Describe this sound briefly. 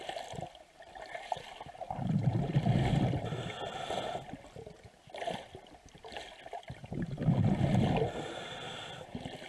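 A diver breathing through a regulator underwater.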